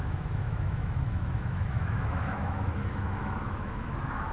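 Helicopter flying over: a steady low drone, with a fainter higher whine that swells and fades a few times.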